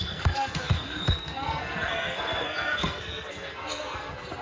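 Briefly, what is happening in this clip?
Echoing sports-hall din of a volleyball game: overlapping shouts and voices of players and spectators, sharp thuds of volleyballs being hit and bouncing on the floor, and short high squeaks of sneakers on the hardwood court.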